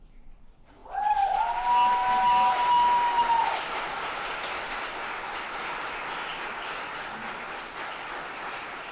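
Audience applause breaking out about half a second in, loudest over the next few seconds with held cheers on top, then settling into steady clapping.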